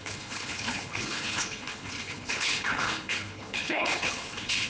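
A dog making a few short, soft whines in the second half, over faint shuffling.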